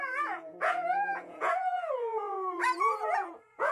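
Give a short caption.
Two huskies howling and complaining at each other: long wavering, gliding howls mixed with short barks and yips.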